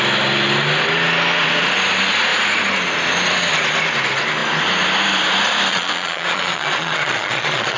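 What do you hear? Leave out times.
John Deere 4320 Super Stock pulling tractor's alcohol-burning engine running hard under full load down the track.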